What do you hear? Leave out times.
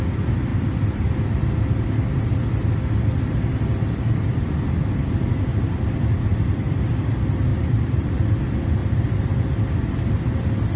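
Steady cabin noise of a Boeing 787 in its climb after takeoff: a low rumble of the jet engines and rushing air, with a faint steady hum over it.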